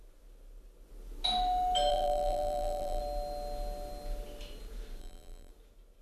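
Two-tone ding-dong doorbell chime: a higher note about a second in, then a lower note half a second later, both ringing out and fading over a few seconds.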